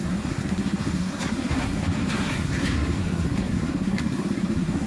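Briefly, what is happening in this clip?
Small engine idling steadily: a low, even hum with a fast pulse.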